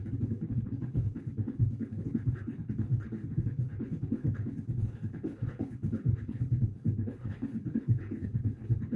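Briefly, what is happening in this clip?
Freestyle beatboxing into a handheld microphone.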